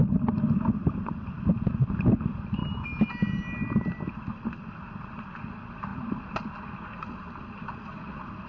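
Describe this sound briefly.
Underwater sound of an underwater hockey game, heard through a submerged camera: a steady low rush of water and bubbles, broken by frequent knocks and clicks from play on the pool floor.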